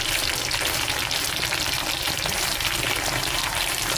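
Chicken legs in a creamy mushroom sauce sizzling and bubbling in a frying pan: a soft, steady crackle.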